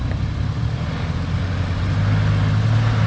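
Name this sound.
4WD vehicle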